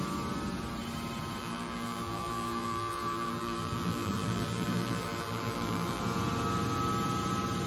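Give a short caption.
Hydraulic scrap-metal baler's power unit running: a steady mechanical hum with held whining tones from the motor and pump that fade and return.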